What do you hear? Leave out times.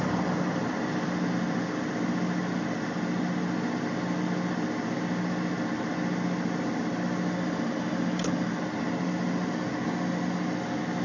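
Idling truck engine.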